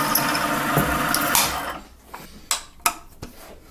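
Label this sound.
milling machine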